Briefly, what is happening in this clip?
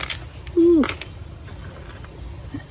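Metal hanging-basket chain and hooks clinking in a few sharp clicks as they are handled.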